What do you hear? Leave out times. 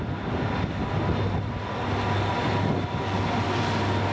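Burlington Northern diesel-electric locomotives passing close, their engines running loud with a steady low drone and a thin high whine over the rumble of the train.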